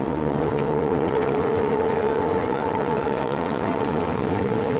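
A boat's engine running steadily, a constant drone with one held tone.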